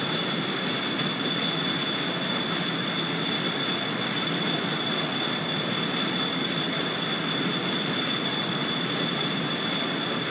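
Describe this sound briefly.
Line-shaft belt drive running: the overhead shaft, pulleys and flat belts turning the old workshop machines, a steady mechanical rumble with two steady high-pitched squealing tones.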